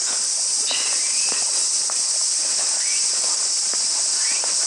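Cicadas droning steadily in a dense, high-pitched chorus. A few light clicks and several short rising chirps come over the top every second or so.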